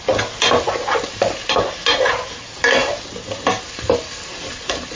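Wooden spoon stirring diced potatoes and onions in a non-stick saucepan, in about two short scrapes a second, over a light sizzle of the vegetables frying in butter and oil.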